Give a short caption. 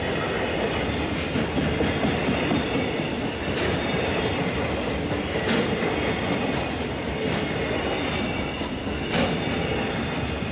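Freight train's container flat wagons rolling past: a steady, loud rumble of steel wheels on rail with clickety-clack at the rail joints and a few sharp clanks.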